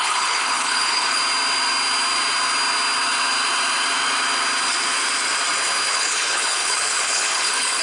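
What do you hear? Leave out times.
Woodworking power tools running steadily.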